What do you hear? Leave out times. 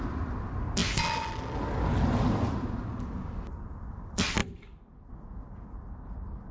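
.22 air rifle shots.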